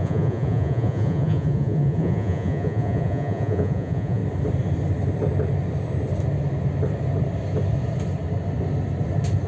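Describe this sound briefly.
Tram in motion, heard from inside the passenger car: a steady rumble of wheels on the rails and running gear.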